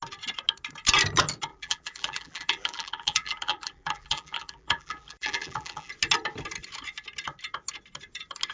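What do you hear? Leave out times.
A wrench tightening the bolts of a clutch fan: a steady run of quick metallic clicks and clinks.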